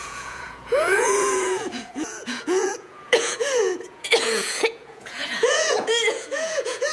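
A woman's high-pitched, distressed whimpering and sobbing gasps, short cries that come quicker and closer together in the second half.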